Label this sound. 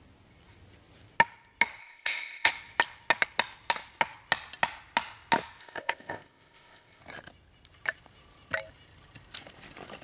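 knife chopping wood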